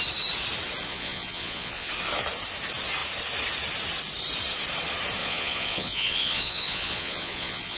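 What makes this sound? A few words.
hiss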